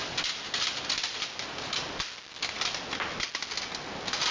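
Irregular light clicks and taps of a tape measure being handled and held against a sand muller's steel compactor roller.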